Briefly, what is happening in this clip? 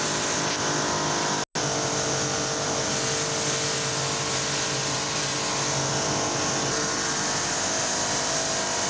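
Snack-production line machinery running: a steady, loud drone of motors with many steady tones.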